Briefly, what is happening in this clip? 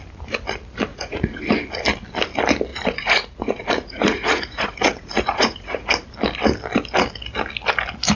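Close-miked mouth chewing a mouthful of fish roe, a dense run of small wet pops and clicks as the eggs burst between the teeth, with a few louder snaps.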